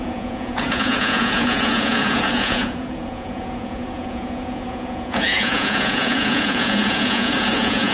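MIG welder arc welding exhaust pipe: two runs of steady crackling sizzle, the first starting about half a second in and lasting about two seconds, the second starting a little past halfway and going on to the end. Underneath is a steady electrical hum.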